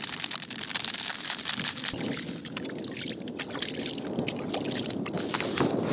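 Water and wet groundbait sloshing in a collapsible fabric bucket as it is poured in, stirred with a wooden stick and mixed by hand, with a steady wet crackling.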